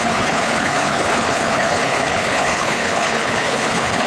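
Vintage farm tractor engines idling steadily.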